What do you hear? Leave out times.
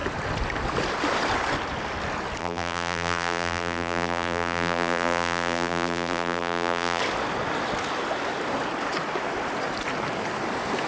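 Choppy water rushing and splashing against a sea kayak's hull as it surfs small waves downwind, mixed with wind buffeting the microphone.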